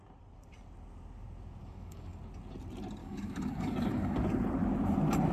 Sound effects > Vehicles
final bus 31
bus, hervanta